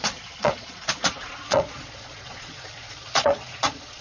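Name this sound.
knocking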